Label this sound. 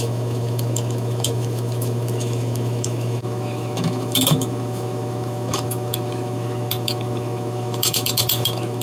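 fork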